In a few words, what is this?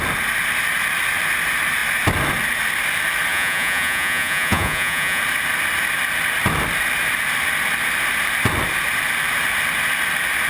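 jet engine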